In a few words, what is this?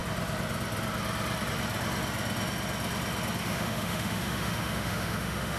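motorcycle engine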